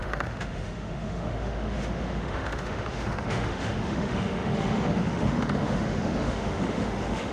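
Hong Kong double-decker electric tram running alongside and drawing to a halt: a low rumble that grows louder, with scattered creaks and clicks from the wheels and body.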